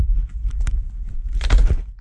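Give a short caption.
Footsteps crunching and dry twigs crackling underfoot on a pine-forest floor.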